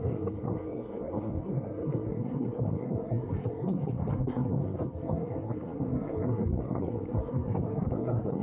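Express passenger train running at speed, heard from an open coach door: a loud, steady rumble of wheels on the rails with wind buffeting the microphone, and scattered short clicks and clatters.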